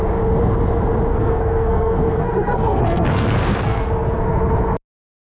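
Heavy wind buffeting on the microphone while riding an e-bike, a steady rumble with a constant whine underneath. It cuts off suddenly about four and a half seconds in.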